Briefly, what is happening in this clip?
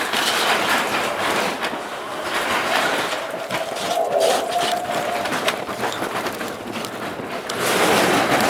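Matterhorn Bobsleds roller-coaster car running along its track: a steady rolling rumble with short knocks.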